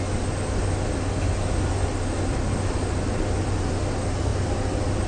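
Steady engine and propeller drone with rushing air noise inside the cabin of a small single-engine turboprop plane in flight: a constant low hum under an even wash of noise.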